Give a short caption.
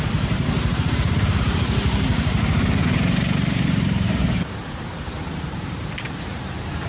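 Road traffic.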